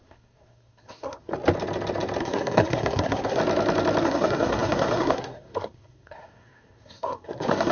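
Electric sewing machine stitching a straight seam through pieced quilt fabric, where the seams cross. It runs steadily for about four seconds from nearly one and a half seconds in, stops, then starts again just before the end, with a few light clicks around the pauses.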